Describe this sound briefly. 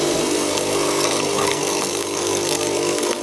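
Capsule espresso machine's vibratory pump buzzing steadily as it brews into a cup.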